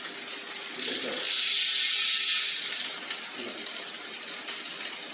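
Road bike chain turning by hand-cranked pedals and rubbing against the front derailleur cage: a continuous metallic jingling scrape ('cetring-cetring'), loudest about two seconds in. The rub comes from the chain running too close to the front derailleur, which the left shifter's half-step trim is meant to cure.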